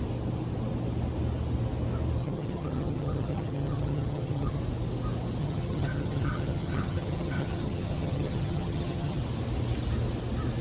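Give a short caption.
A steady, high-pitched insect drone of crickets, swelling a little mid-way.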